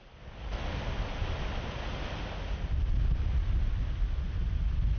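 Steady rush of water in a mill's water channel, swelling about a second in, with wind buffeting the microphone in gusty low rumbles that grow stronger midway.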